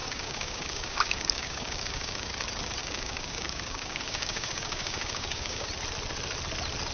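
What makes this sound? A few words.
ambience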